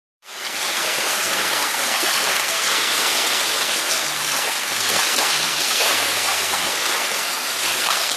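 Steady rushing water with small splashes and ticks, starting about half a second in and fading out just before the end.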